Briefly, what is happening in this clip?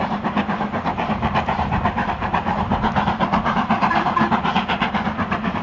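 Steam locomotive working hard up a steep gradient with a heavy train, its exhaust beats carrying across open country.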